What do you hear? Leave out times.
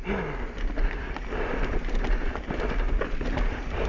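Mountain bike riding down a muddy dirt trail: tyre noise on the dirt and many small rattles and knocks from the bike, over a steady low rumble.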